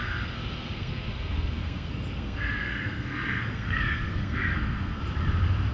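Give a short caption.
Crows cawing.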